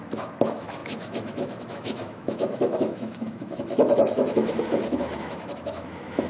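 Photocopy paper being rubbed with a small rounded tool on cotton-linen canvas: quick, faint scratchy strokes as the laser-toner image is pressed onto the fabric, a little louder about four seconds in.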